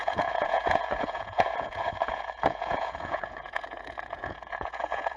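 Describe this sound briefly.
Suction dredge heard underwater: a steady drone with scattered clicks of stones.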